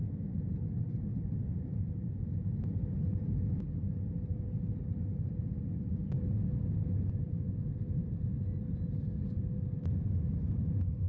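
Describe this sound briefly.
Jet airliner cabin noise on final approach with flaps extended.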